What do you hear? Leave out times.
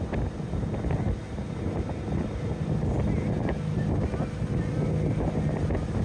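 Motorboat engine running steadily at towing speed, under the rush and splashing of its churning wake, with wind buffeting the microphone.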